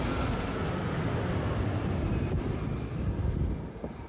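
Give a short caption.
Boeing 787-9 Dreamliner with its General Electric GEnx-1B turbofans passing low overhead on approach with the gear down.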